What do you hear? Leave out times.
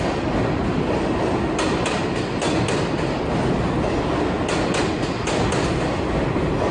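New York City subway train running through a station, its wheels clicking over rail joints in a quick, uneven rhythm.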